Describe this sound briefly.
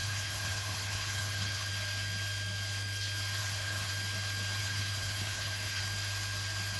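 Homemade stainless steel drum filter in its cleaning cycle: the spray-bar pump runs with a steady hum and a thin whine while its water jets spray onto the mesh drum.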